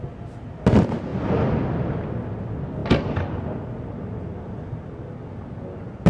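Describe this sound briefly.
Fireworks going off.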